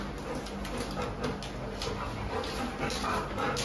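Labrador retriever panting in short, quick breaths, faint at first and a little louder near the end.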